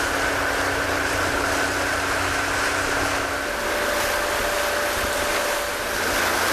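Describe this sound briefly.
A boat motor running steadily under water and wind noise.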